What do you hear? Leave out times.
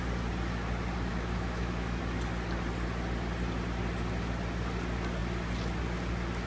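A steady low hum at a constant level, with faint small ticks now and then.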